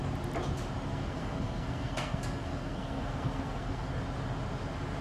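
An engine idling steadily at a constant low pitch, with a few light knocks.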